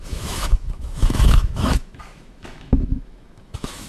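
A fabric pouch rustling and scraping in several bursts as a gift box is pulled out of it, followed by a couple of short, light knocks.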